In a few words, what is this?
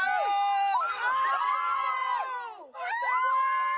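human scream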